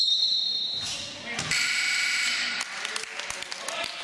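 Referee's whistle blown in one steady shrill blast of about a second, stopping play on a shot. A second, warbling high sound follows about halfway through, then a few short knocks of ball bounces amid voices in the gym.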